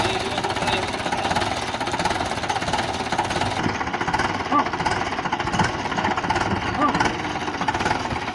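Mahindra 575 DI tractor's diesel engine idling with an even clatter, while several people talk around it.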